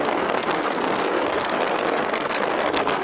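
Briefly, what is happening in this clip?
Steady loud wind rush over a camera microphone moving at a gallop, with scattered sharp clicks and knocks over it.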